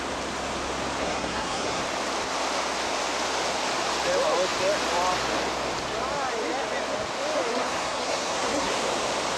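Ocean surf washing onto the beach: a steady rushing hiss that swells a little about a third of the way in, with faint voices in the background.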